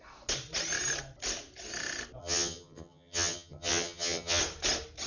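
Socket ratchet wrench swung back and forth on a bolt of an ATC's rear axle housing. Each swing gives a short burst of pawl clicks, about twice a second.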